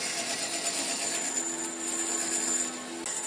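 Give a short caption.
Bandsaw running and cutting curved ends through pine boards.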